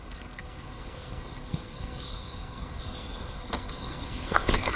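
A low, steady outdoor background with a faint high whine, then several sharp splashes near the end as a hooked carp breaks the surface and is drawn over the landing net.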